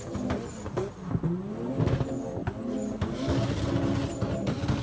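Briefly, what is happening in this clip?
BMW E30 drifting: its engine revs up and down hard while the tyres squeal.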